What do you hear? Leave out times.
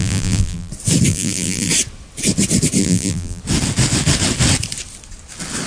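Fingertips scratching and rubbing the fuzzy fabric face of a foam pad held right at a condenser microphone.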